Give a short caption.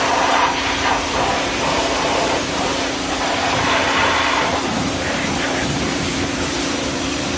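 Giraffe Tools Grand Falls 2200 PSI electric pressure washer running with a steady hum while the wand sprays a hard hissing jet of water onto a car wheel.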